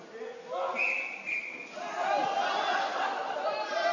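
Voices of a group of people, with a brief high steady tone lasting about a second, starting about a second in, before louder overlapping voices.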